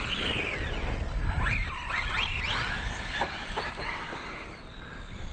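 Brushless motor of a VKAR Racing Bison V2 RC truggy (3670 motor, 120 A ESC) whining at full-throttle bursts, its pitch sweeping up as it accelerates and dropping sharply when the throttle is let off, several times in a row, over a steady low rumble.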